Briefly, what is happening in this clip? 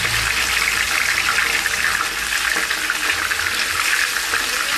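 Raw chicken pieces deep-frying in hot oil in a pan, a steady loud sizzle as more pieces are added with tongs.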